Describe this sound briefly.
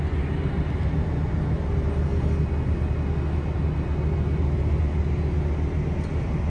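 Steady low drone of a ship's machinery heard from the open deck.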